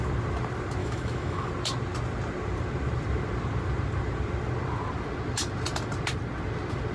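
Steady low rumble of an Amtrak Amfleet I coach riding at speed, heard inside the car. A few sharp clicks cut across it, one about two seconds in and a quick cluster of four a little past halfway.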